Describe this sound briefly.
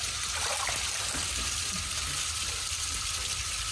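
Water running and trickling into a small pool, a steady hiss with faint splashes.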